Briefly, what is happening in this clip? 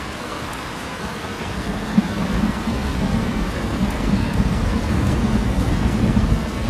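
Steady rain with thunder rumbling low several times.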